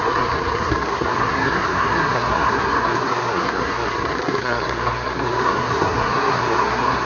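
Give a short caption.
Steady rushing of small surf breaking on the beach, heard through a rain-soaked microphone that makes it muffled and distorted.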